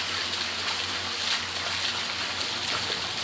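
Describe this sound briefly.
Steady rush of splashing water.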